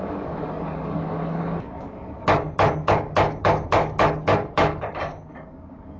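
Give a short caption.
Forge running at a welding heat with a steady roar and a low hum that comes and goes.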